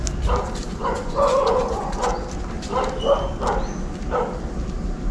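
Kitten mewing: a quick series of short, insistent calls starting about half a second in.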